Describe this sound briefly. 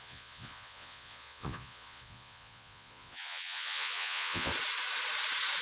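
Sliced onions and spices frying and sizzling in a nonstick wok while a wooden spoon stirs them, with occasional knocks of the spoon.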